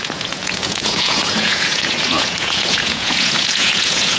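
Wood fire crackling with scattered sharp pops, and raw tenderloin steaks sizzling on a hot cast-iron griddle, the hiss thickening from about a second in as the meat goes on.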